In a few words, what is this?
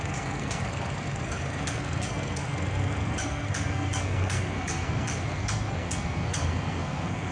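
car engine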